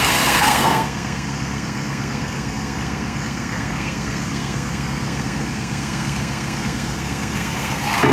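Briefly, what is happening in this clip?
Engine idling steadily.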